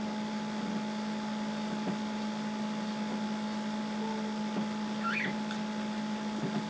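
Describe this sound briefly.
A steady low electrical hum, with a few faint taps and splashes from a cockatiel flapping its wings in its bath dish.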